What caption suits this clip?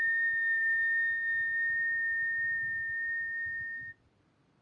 Sound effects > Human sounds and actions
A long human whistle. Sounds more like the wind or some birds...